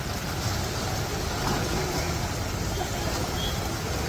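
Steady rush of floodwater flowing across a submerged road, an even noisy wash with a deep rumble underneath.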